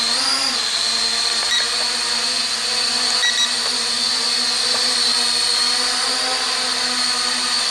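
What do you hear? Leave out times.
Small toy quadcopter drone's four motors and propellers running with a steady high whine as it lifts off the floor and flies around the room.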